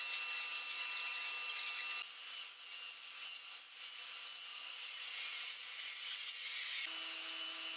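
SF2040QG-4S 4-axis CNC router spindle carving a foam block on the rotary axis: a steady high whine over a hiss of cutting. The set of tones shifts abruptly about two seconds in and again near the end.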